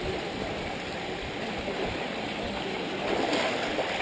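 Outdoor swimming pool ambience: a steady rush and splash of water, with faint voices of bathers, a little louder about three and a half seconds in.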